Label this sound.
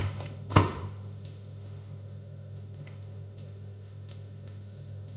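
hand blender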